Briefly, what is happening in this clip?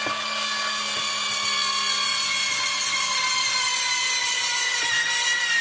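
Small USB-rechargeable electric orange juicer running as it squeezes an orange: a steady motor whine over a low hum, its pitch slowly sinking.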